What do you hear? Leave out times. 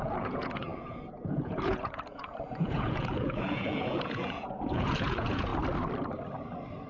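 Diver breathing through a scuba regulator underwater.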